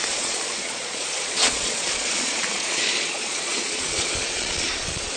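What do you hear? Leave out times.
Creek water running steadily over stones in a shallow, rocky channel, swollen with rainwater after heavy rain.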